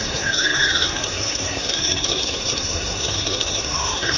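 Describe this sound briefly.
Night insect chorus, led by crickets.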